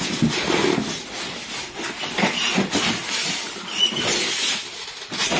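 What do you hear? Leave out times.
Irregular knocks, clicks and clatter of parts being handled and fitted while a coffee machine is installed.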